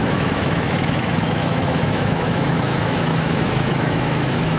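Several small go-kart engines running steadily as a group of karts drives past.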